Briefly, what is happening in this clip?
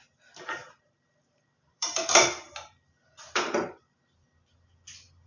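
Stainless steel bowls and a pot being handled and set down on the counter and the gas stove grate.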